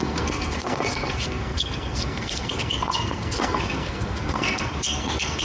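Tennis rally on a hard court: a series of sharp racket-on-ball hits and ball bounces, irregularly spaced.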